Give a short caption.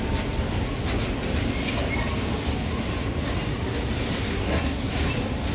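TPI diesel locomotive no. 70110 running with a steady low rumble.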